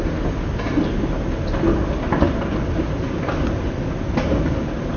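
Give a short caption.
Footsteps on a hard floor in an underground pedestrian tunnel, irregular sharp steps over a steady low rumble.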